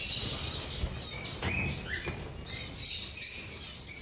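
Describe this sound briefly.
A crowd of aviary finches, zebra finches among them, chirping and calling constantly in many short overlapping notes, with the wing flaps of birds flying about.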